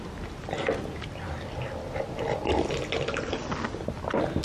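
Small child drinking the leftover milk straight from a cereal bowl: soft sips, with a few light clicks and knocks as the bowl is handled.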